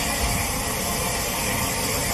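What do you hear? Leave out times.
Steam train running: a steady rushing hiss and rumble.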